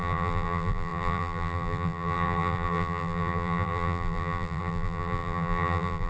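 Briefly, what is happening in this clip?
Steady rush of wind and road noise from a bicycle riding along a paved path, with a constant low hum and no let-up.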